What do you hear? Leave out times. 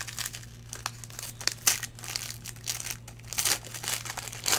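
Foil wrappers of Panini Prizm football card packs crinkling as they are torn open and handled, in spells with short pauses, along with the cards being sorted. A steady low hum runs underneath.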